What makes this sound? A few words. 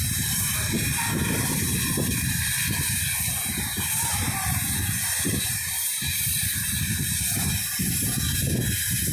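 steam locomotive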